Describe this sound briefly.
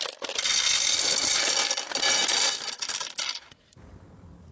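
Maltesers chocolate malt balls poured from their tub, rattling and clattering into a glass bowl.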